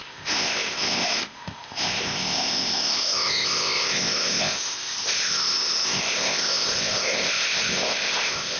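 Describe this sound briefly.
Cordless drill with a long wood auger bit boring into a peeled round log. It runs in several long stretches with short pauses between them, its whine wavering in pitch as the bit cuts.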